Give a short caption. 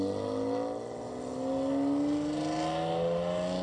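Honda NSX (NA1) V6 engine revving hard as the car pulls away, the note climbing steeply, dropping at each gear change and climbing again. Between the pulls the engine runs lower and steadier.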